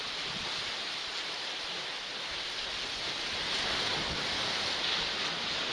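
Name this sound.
ocean waves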